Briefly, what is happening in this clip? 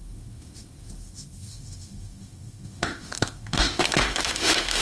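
Reformed Magnesia gym chalk blocks crushed between the palms, crumbling and crackling into powder in several long bouts with a few sharp snaps.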